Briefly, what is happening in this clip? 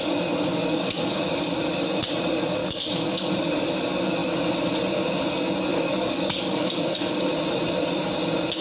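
A metal spatula scraping and stirring shredded vegetables frying in oil in a steel wok, with a few sharp clinks of the spatula against the pan. A steady kitchen drone runs underneath.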